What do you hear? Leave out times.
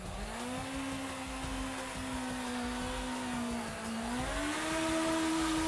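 Honda 650 inline-four motorcycle engine held at high revs during a burnout, the rear tyre spinning and hissing on concrete.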